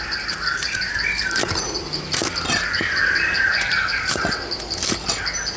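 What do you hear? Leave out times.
Cleaver chopping red chillies on a wooden chopping block.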